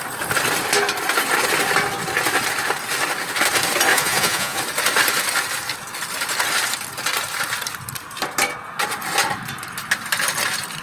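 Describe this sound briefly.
Burning charcoal tipped from a charcoal chimney starter onto a metal grate, the coals clinking and crackling with many sharp ticks and pops.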